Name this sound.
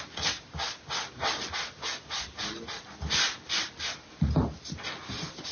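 sponge scrubbing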